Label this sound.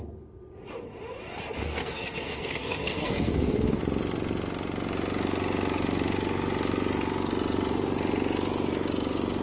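generator engine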